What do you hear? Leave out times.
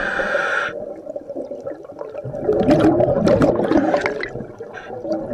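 Scuba diver breathing underwater through a regulator.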